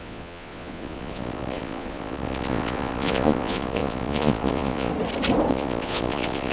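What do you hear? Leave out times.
Snow crunching as it is scooped up by hand and pushed into plastic milk jugs.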